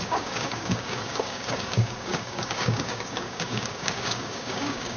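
Golden retriever mother licking milk off a newborn puppy's face: a run of small, irregular wet clicks and smacks.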